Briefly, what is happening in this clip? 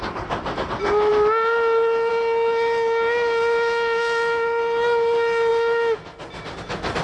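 Steam whistle of Denver & Rio Grande 425, an 1895 Baldwin narrow gauge steam locomotive.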